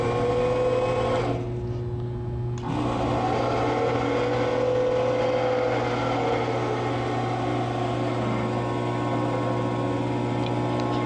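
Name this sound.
welding positioner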